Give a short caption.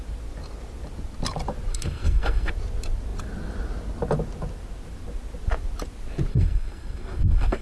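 Hands working loose wiring and trim in a car's boot: scattered light clicks, ticks and rustles, with a few low thuds.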